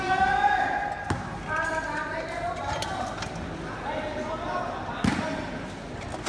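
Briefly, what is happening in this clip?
Volleyball being struck during a rally.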